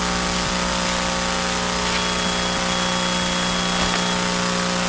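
Steady electrical mains hum, with a couple of faint taps about four seconds in.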